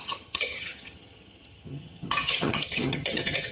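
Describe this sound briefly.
A metal spoon scraping and knocking against a stainless-steel mixer jar and bowl as thick ground mint paste is scooped out: a few scattered scrapes.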